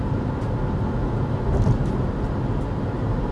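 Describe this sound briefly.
Steady road and engine noise inside a BMW's cabin, cruising at about 100 km/h in sixth gear: a low, even tyre and drivetrain rumble.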